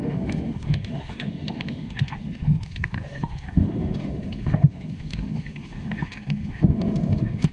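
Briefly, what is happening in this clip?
Muffled underwater noise from a submerged camera.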